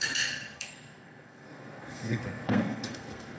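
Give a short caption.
A metal spoon clinks against a glass jar and a plate as thick tomato sauce is scooped out and spread. There are a few sharp, ringing clinks.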